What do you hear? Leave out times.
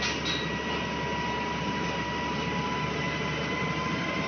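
Truck-mounted concrete boom pump running: a steady engine hum under a thin machine whine that rises slowly in pitch.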